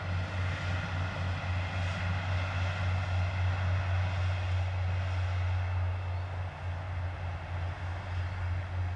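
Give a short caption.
Two-car JNR KiHa 40/48 diesel railcar train running past at a distance, a steady engine drone over a constant low rumble.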